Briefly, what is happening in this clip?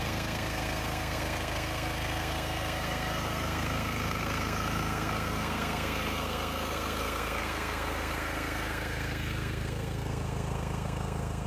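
Walk-behind power tiller's small engine running steadily under load as its tines churn soil between crop rows.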